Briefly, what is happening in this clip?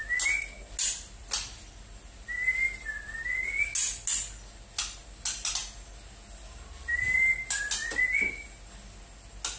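Juvenile white-rumped shama (trotol murai batu) making sharp ticking 'tretek' calls scattered through.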